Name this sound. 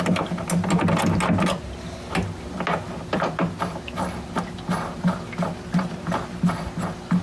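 ratchet wrench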